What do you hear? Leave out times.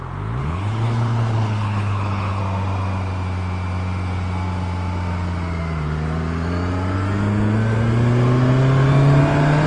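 Sport motorcycle engine heard from the rider's helmet camera, over wind noise. It holds steady revs.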